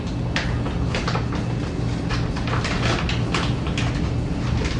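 Plastic bag of raw chicken thighs crinkling and rustling in the hands, a scatter of faint small crackles.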